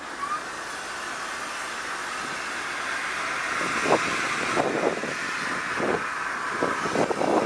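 Kitson & Co 0-6-0T saddle-tank steam locomotive hissing steam, the hiss slowly growing louder. From about halfway it is joined by irregular soft puffs and knocks.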